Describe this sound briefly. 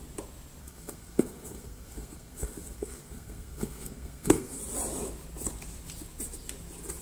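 Hand stitching leather: a needle and thread pulled through the seam, with soft rustling and handling of the leather and a few sharp clicks.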